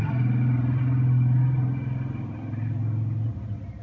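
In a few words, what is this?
engine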